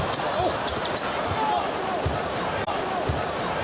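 Arena crowd noise from a live NBA game, with a basketball being dribbled on the hardwood court, a thump about once a second.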